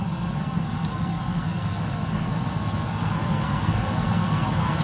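Cirrus SF-50 Vision Jet's Williams FJ33 turbofan running at idle just after start, heard from inside the cockpit as a steady low rumble that grows slightly louder. It is the post-wash run that dries the engine out after a fresh-water compressor rinse.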